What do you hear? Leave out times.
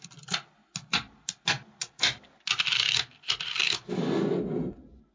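Small magnetic balls clicking sharply as they snap together, many quick irregular clicks, sometimes in rapid clusters. Between them come a few stretches of balls rubbing and rolling against each other as sheets of them are handled.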